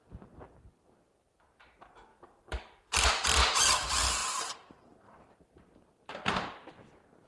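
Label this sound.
power driver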